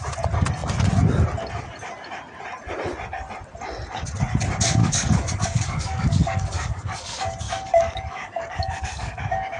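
Footsteps over stony ground with panting breath, and a faint row of short repeated high notes from about halfway on. A sharp knock near the end.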